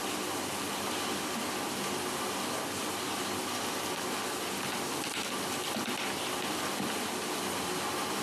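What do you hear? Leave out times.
Hard crab shells clicking and clattering against each other and the plastic basin as hands move the raw crabs around.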